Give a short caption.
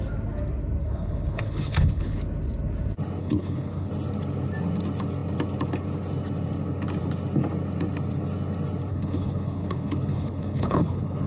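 Small hand tools clicking and scraping against an iPhone 8 Plus during repair work: scattered sharp clicks.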